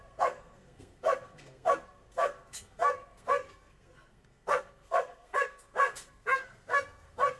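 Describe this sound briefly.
A dog barking over and over.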